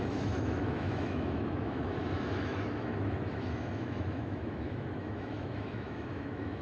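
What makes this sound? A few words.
freight train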